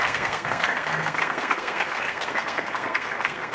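An audience applauding: dense clapping that holds steady and begins to thin out near the end.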